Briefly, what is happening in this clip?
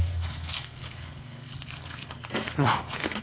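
Chewing and mouth sounds of someone eating fried chicken.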